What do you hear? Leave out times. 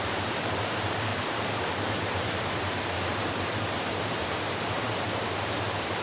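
Gorge stream rapids and small cascades of water rushing over layered rock: a loud, steady rush of water.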